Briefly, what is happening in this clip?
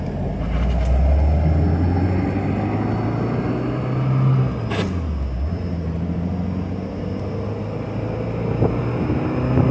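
A 1991 Alfa Romeo Spider Veloce's 2.0-litre DOHC four-cylinder engine under way.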